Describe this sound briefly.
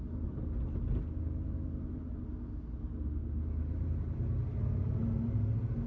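1966 Jeep Wagoneer on the move, heard from inside the cabin: a steady engine rumble under road and tyre noise.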